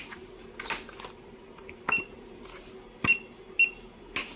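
Keys on a Hioki IR4056 insulation tester clicking as they are pressed, about five presses, with short high beeps from the tester coming with three of them in the second half. The presses are the safety release key and measure key, which must be pressed in turn to start a 500 V or 1000 V insulation test.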